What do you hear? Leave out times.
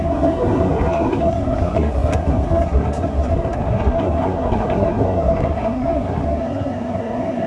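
Cat 309 CR mini excavator's diesel engine running steadily under working load.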